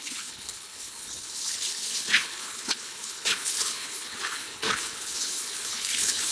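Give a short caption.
Water pouring from a plastic watering can and spattering onto soil and young seedlings: a steady spattering with many small splashes.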